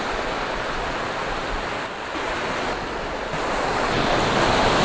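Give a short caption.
Sea surf: small waves breaking and washing up the sandy shore.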